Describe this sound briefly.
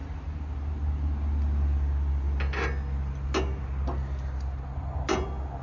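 Sharp, separate clicks as the burner of a two-burner gas cooktop is lit with a long-reach lighter and the control knob set to high, over a steady low rumble.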